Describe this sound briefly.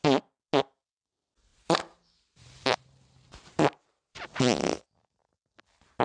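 A string of about a dozen wet, fatty fart sounds, each short and pitched.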